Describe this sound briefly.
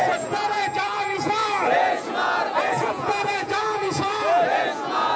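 A large crowd of men shouting slogans together in loud, repeated chanted calls, some of them held out long.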